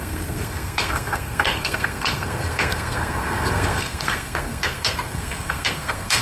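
Light metallic clicks and taps at irregular intervals, the sharpest near the end, as oiled lifters are handled and dropped into the lifter bores of a Chevy 350 small-block engine.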